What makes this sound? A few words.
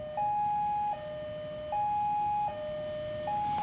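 level crossing alarm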